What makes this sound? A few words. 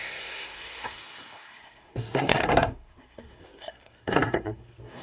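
jigsaw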